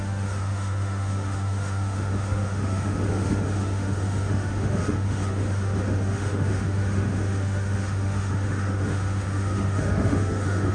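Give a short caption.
Gheenoe's outboard motor running steadily at a constant speed with the boat under way, with wind noise on the microphone.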